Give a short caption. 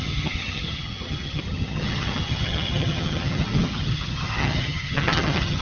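Mountain bike riding noise: wind buffeting the camera microphone over tyres rolling on a dirt trail, with sharp rattles and clicks from the bike.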